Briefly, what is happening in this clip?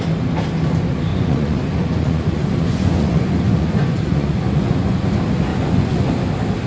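Passenger train coaches rolling slowly over the rails with a steady low rumble and scattered sharp clicks from the wheels.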